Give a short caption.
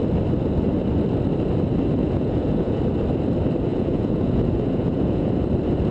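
Touring motorcycle cruising at a steady road speed, heard from on the bike: a loud, even rush of wind on the microphone mixed with engine and road noise, unchanging throughout.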